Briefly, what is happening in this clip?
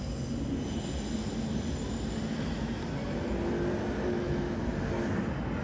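Steady engine hum and road noise heard from inside a moving vehicle, with street traffic passing outside.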